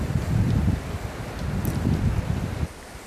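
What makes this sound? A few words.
wind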